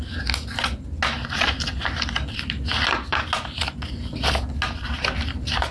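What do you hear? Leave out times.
A sheet of paper being accordion-folded by hand on a wooden tabletop: irregular crisp crackles and taps as it is flipped back and forth and each fold is creased flat.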